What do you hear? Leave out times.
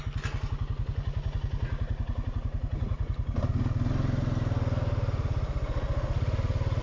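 ATV engine running steadily.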